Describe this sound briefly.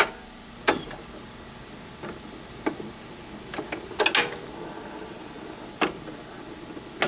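Turntable run-in before a 7-inch 45 rpm vinyl single plays: scattered light clicks from the tonearm mechanism.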